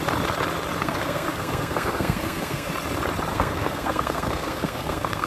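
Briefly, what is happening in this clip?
Four-wheeler (ATV) engine running while being ridden along a road. The loudness rises and falls throughout.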